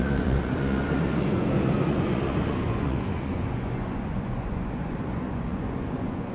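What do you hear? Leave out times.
Steady low rumble of outdoor traffic noise.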